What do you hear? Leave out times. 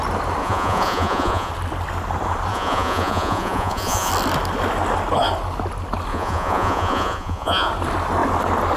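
Small waves washing on a sandy beach.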